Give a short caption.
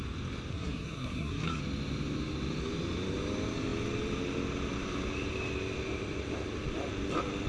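Several sport motorcycle engines rumbling in a slow-moving pack.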